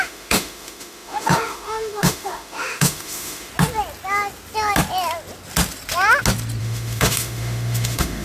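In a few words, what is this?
chopping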